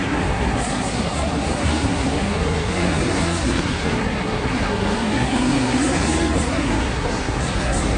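Steady city road traffic: cars driving through a wide intersection, with engine and tyre noise.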